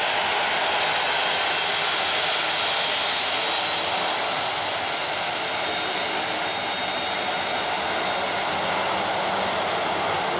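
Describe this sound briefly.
Boeing 737 twin jet engines running at taxi power.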